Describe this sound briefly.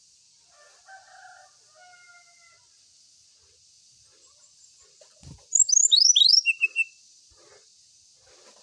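Brown-chested jungle flycatcher singing.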